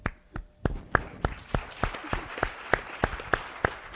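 Audience applauding, with one person's claps close to the microphone standing out sharply at about three a second.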